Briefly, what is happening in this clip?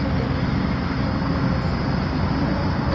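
Hitachi 250 long-front demolition excavator's diesel engine and hydraulics running under load, with a held tone that steps up and down in pitch as the boom works.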